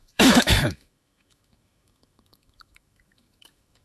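A man coughs, a short double cough about half a second in, followed by quiet with a few faint small ticks.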